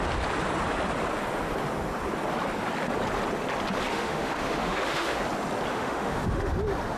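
A shallow, stony mountain stream rushing steadily, with a hooked trout splashing at the surface now and then as it is played in the shallows.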